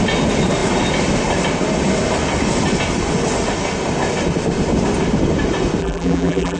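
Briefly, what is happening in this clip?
Sangamitra Superfast Express passenger train rolling along the track, a steady rolling noise with faint clicks of the wheels over rail joints.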